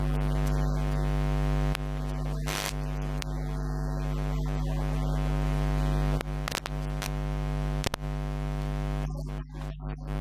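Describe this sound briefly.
Steady electrical mains hum in the recording, broken by irregular sharp crackles and pops about a dozen times. No voice comes through.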